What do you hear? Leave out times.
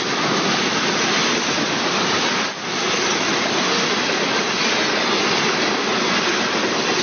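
Florida East Coast Railway freight train of tank cars rolling past at a grade crossing: a steady loud rumble of steel wheels on rail with a repeated clickety-clack as the wheelsets cross the rail joints.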